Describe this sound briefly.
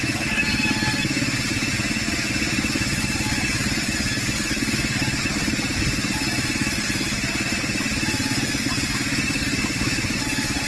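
Sawmill band saw with a roller feed running steadily as boards are fed through it: an even machine hum with a steady high whine.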